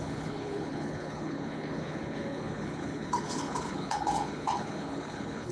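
A piece of scrap steel clanking three times against a rusty steel tank, sharp metallic knocks with a short ring, the second the loudest, over a steady low hum.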